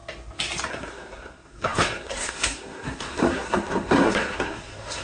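Hands rummaging through packaging and loose parts: irregular rustling with light knocks and clatter, sparse at first and busier from about two seconds in.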